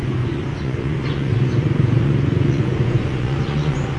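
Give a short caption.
Electric hair clipper buzzing steadily as it cuts hair over a comb for a taper fade.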